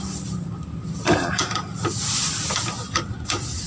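A handful of sharp metal clicks from a socket wrench working the 12 mm cylinder-head nuts of a Yamaha Vega ZR engine, as the nuts are taken up to full tightness.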